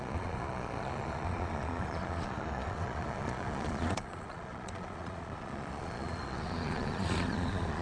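Steady outdoor background noise with no clear single source, broken by one sharp click about halfway through.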